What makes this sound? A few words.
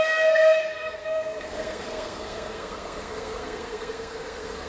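steam locomotive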